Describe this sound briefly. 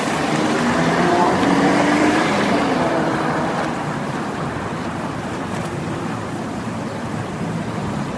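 Street ambience with traffic going by.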